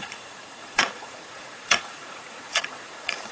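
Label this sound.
hand tool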